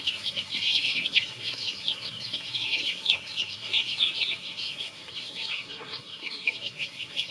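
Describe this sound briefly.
A flock of young chickens cheeping nonstop in a dense, high-pitched chorus while they feed.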